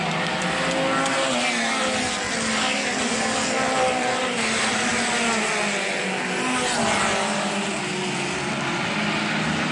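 A field of stadium stock race cars running hard around the oval, a steady engine noise throughout, with several cars passing close by, their engine pitch rising then falling as each one goes past.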